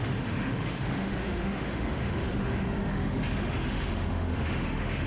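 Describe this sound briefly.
Ghost train car rumbling and rattling steadily along its track.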